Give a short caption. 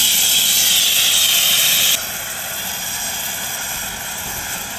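A steady, loud rushing hiss of air being forced out through cracks in a storm-damaged breakwater's stone wall as sea water surges into the hollowed pier beneath.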